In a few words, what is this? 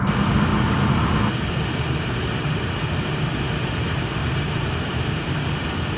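hot air station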